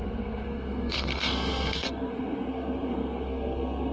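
Camera shutter click sound: sharp clicks about a second in, a brief hiss, and a closing click near the middle, over a steady low hum.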